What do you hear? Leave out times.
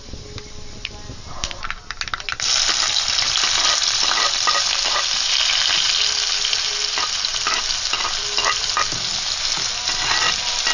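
Mustard seeds popping in hot oil in a metal kadai.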